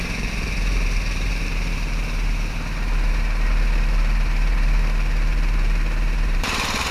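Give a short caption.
Small boat's outboard motor running steadily as the boat travels across open water.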